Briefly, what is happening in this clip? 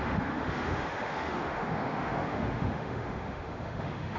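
Steady city street noise: passing road traffic with people's voices in the background.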